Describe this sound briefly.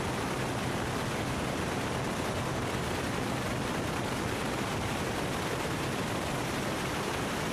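Steady rush of wind on the microphone of a camera mounted under a Cessna 205 as it accelerates along the runway.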